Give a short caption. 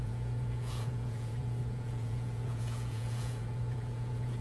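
Steady low hum of room tone.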